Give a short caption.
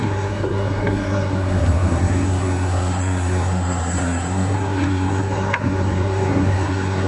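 Heavy vehicle engine running steadily at a low, even rumble, like construction machinery.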